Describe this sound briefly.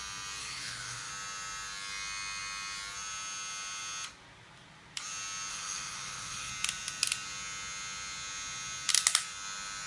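Philips HC3418 cordless hair clipper switched on.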